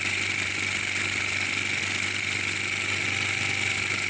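3D-printed plastic steam engine running on compressed air at its top speed, about 1,460 rpm, with a steady, unchanging sound.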